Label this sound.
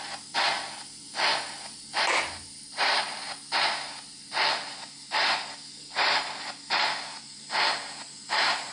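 model steam locomotive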